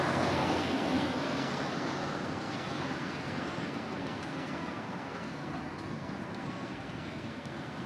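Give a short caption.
City street traffic: a steady wash of tyre and engine noise from cars passing on the road.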